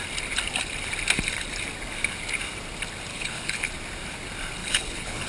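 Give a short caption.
Water splashing and lapping against a kayak as it is paddled, swelling and falling with the strokes, with an occasional sharper splash.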